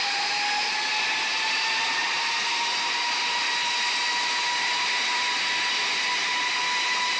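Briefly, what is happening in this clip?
Rolls-Royce RB211-524GT turbofan of a Boeing 747-400 in a high-power ground run: a loud rushing roar with a steady whine.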